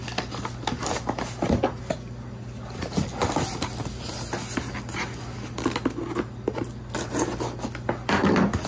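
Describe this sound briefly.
Cardboard box and plastic packaging being opened and handled: scattered taps, scrapes and rustles.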